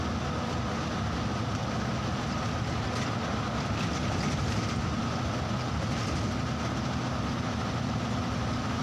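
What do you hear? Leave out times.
Steady running noise of a moving bus, engine and road together, with a vehicle horn.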